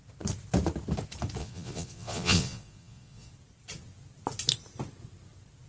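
A cat's paws and claws pattering and scrabbling on a hard floor as it dashes after a laser dot: a run of quick taps about half a second in, then a few more near the middle.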